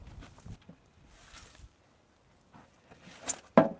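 Shovel working compost in a plastic wheelbarrow: a soft shovelful of compost being tipped out about one and a half seconds in, then two sharp knocks near the end as the shovel blade strikes in the barrow.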